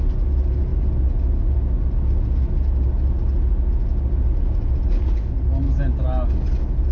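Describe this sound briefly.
Steady low rumble of a Troller 4x4 under way at road speed, engine and tyre noise heard from inside the cabin.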